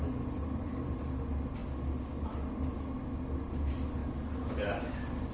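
Steady low room hum from the lecture hall's machinery or electrics, with a few faint light strokes of chalk on a blackboard. A brief, faint murmur of voice comes near the end.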